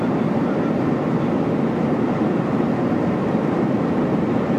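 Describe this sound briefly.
Steady cabin roar of a Boeing 737-900ER in flight, the mixed noise of its CFM56 turbofan engines and the airflow over the fuselage, heard from a window seat over the wing. It is an even, deep rush with no changes.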